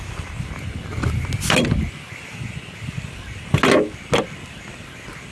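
Two loud knocks about two seconds apart, the first coming after a couple of seconds of low rumbling handling noise.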